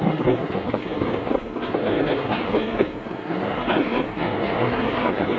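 Commuter train running, heard from inside the carriage: a steady rumble of wheels on rails, with a cluster of sharp clicks from the wheels near the middle.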